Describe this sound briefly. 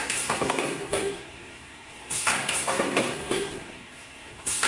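Semi-automatic medicine carton packing machine cycling.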